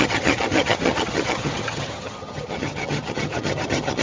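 A folding hand saw cutting through a hardwood branch with fast, even back-and-forth strokes. The strokes ease off for a moment about halfway, then pick up again.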